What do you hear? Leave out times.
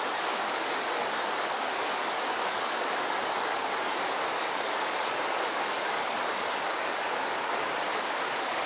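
Whitewater rapid on a steep mountain river: a steady, even rush of water.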